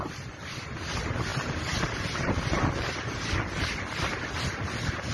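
Wind buffeting a phone microphone held out of a moving train's window, over the steady running noise of the train on the track.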